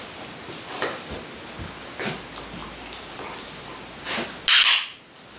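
A single sharp, loud click about four and a half seconds in. Under it are faint scattered taps and a faint high tick repeating about twice a second.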